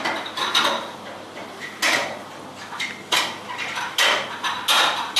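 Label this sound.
footsteps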